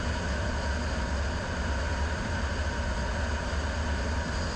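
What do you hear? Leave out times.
Outboard motor of a racing riverboat running steadily at speed, with wind rushing over the microphone and a strong low rumble.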